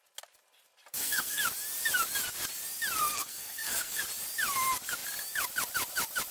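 Angle grinder with a sanding disc grinding a styrofoam car-body buck. After a near-silent first second comes a rasping hiss with high squeaks of foam against the disc that glide up and down, quickening into rapid repeated squeaks, about five a second, near the end.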